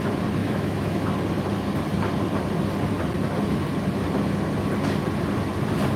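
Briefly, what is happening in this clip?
Indesit IDC8T3 condenser tumble dryer running: a steady hum of motor and turning drum with a thin, high, steady whine, and a few faint ticks here and there.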